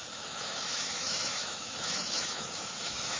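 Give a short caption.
Rural outdoor ambience.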